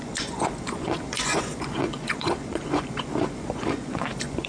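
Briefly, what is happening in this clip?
Raw blue swimming crab being bitten and chewed, shell cracking and crunching in an irregular run of sharp cracks with softer chewing between.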